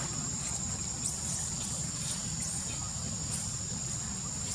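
Insects trilling: one steady high-pitched tone, with a few faint short high chirps and a constant low rumble underneath.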